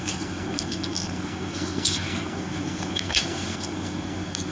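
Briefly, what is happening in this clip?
Scissors snipping through a thin clear plastic mould tray.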